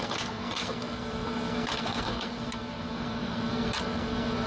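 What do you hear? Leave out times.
A John Deere 2038R compact tractor's three-cylinder diesel runs steadily, working the backhoe. Over it comes a string of sharp cracks and snaps as the ripper tooth tears a small stump's live roots out of the ground.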